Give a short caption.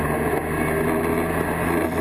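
1979 Kawasaki Invader 440 snowmobile's two-stroke engine running steadily under way along a snow trail, its pitch rising and falling a little with the throttle.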